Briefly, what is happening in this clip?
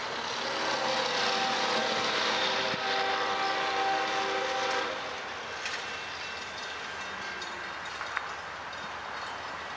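Diesel freight locomotive's air horn sounding a chord of several notes in four long blasts for a grade crossing as the train approaches; the last two blasts come almost back to back. The train's running noise is heard between blasts.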